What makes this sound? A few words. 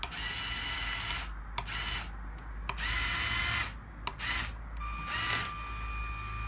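toy motor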